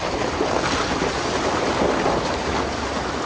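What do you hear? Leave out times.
Chevrolet Suburban driving through water.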